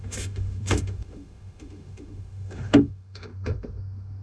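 Small clicks and taps of bolts and a driver being worked into a boat fuel sender's mounting flange, with one sharper knock about three seconds in, over a low steady hum.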